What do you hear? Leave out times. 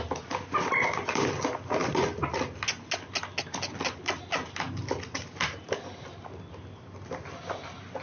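Chickens pecking rice feed from a plastic tray.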